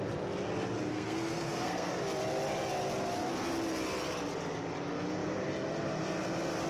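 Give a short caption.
USAC Silver Crown race cars' methanol-burning V8 engines running at racing speed, several at once, their pitch rising and falling as the cars pass and go round the track.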